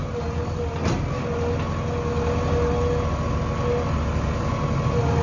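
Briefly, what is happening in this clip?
JCB backhoe loader's diesel engine running under load while the backhoe digs, with a steady high tone over the rumble.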